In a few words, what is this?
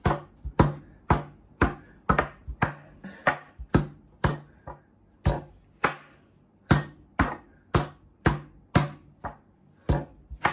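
table knocks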